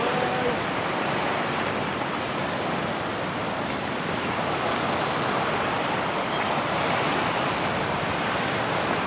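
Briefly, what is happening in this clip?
Steady rushing wash of surf on a sandy shore, mixed with some wind.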